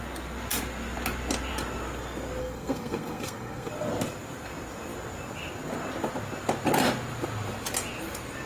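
Scattered clicks and knocks from a battery charger's switch being worked and its metal case being handled, the loudest a sharp clack about six and a half seconds in. A faint low hum stops about two and a half seconds in.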